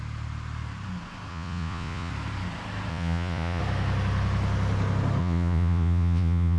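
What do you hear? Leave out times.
Nissan Frontier Pro-4X pickup's V6 engine running as the truck tows a loaded trailer through a grassy field.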